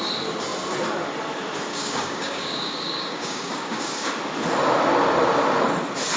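Automatic textile printing machine running, its fabric pallets travelling around the track with a steady mechanical rumble. Short hisses come every couple of seconds, with faint high squeals now and then. The noise swells for about a second and a half near the end.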